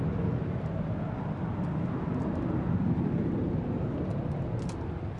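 Cessna Citation business jet's twin rear-mounted turbofan engines climbing away after takeoff: a steady low jet rumble that swells about halfway through and eases slightly near the end.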